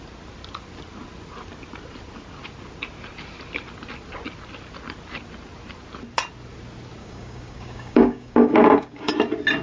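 Close-up chewing with small soft crunches while eating a rice bowl. Near the end comes a louder clatter as a wooden spoon and chopsticks scrape and knock against the bowl.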